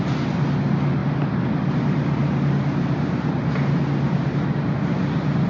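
A steady mechanical hum with a low drone that holds level throughout, with no distinct knocks or clicks.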